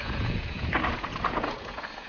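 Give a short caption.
Mountain bike riding down a dirt forest trail: wind buffeting the microphone as a low rumble, with tyres rolling over the dirt and the bike rattling over bumps.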